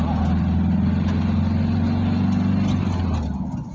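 Engine and road noise of a moving car heard from inside the cabin: a steady low drone that drops away near the end.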